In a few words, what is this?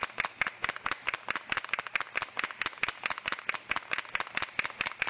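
paint bottle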